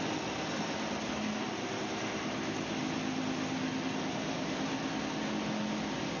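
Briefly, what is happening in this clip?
Supercharged 4.6-litre Jeep stroker inline-six engine running at a steady speed on an engine dyno, with a strong steady tone over the engine noise.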